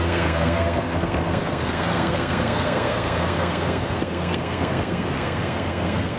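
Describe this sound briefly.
Auto rickshaw's small engine running through its hole-riddled exhaust, a loud growl.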